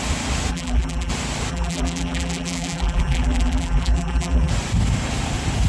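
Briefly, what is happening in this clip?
Wind buffeting the microphone.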